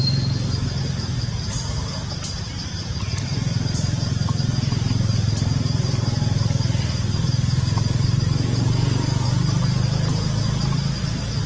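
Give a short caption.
A low, steady engine rumble runs throughout, with a thin, high, rapidly pulsing insect buzz over it.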